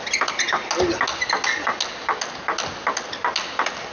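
Table tennis rally: the plastic ball is struck back and forth, giving a rapid run of sharp clicks off the rackets and the table, several a second.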